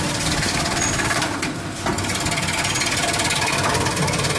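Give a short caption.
Electric diagonal vegetable slicing machine running, its motor humming steadily as vegetables are cut into slices.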